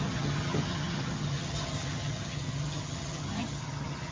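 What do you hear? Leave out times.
Vehicle engine and road noise heard from inside the cabin.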